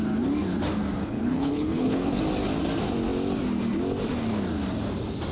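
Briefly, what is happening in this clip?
Formula Offroad hill-climb car's engine revving hard under throttle, its pitch rising and falling again and again as the throttle is worked on and off.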